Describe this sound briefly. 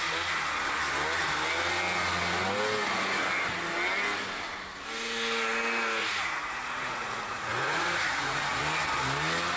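Vintage Polaris snowmobile's two-stroke engine being ridden, revving up and easing off again and again.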